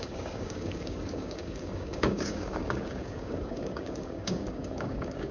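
Pot of beef and water simmering on low heat: a steady bubbling hiss with a few scattered small clicks.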